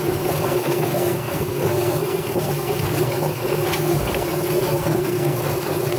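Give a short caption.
Drum-style poultry plucker running with a scalded chicken tumbling against its rubber fingers, a steady motor hum under the noise of water spraying in the drum.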